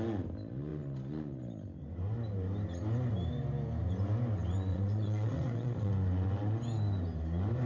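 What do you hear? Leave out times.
Can-Am Maverick X3 UTV's turbocharged three-cylinder engine revved up and down again and again as it crawls over boulders.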